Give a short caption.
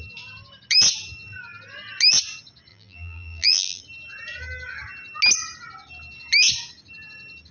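Lovebird calling.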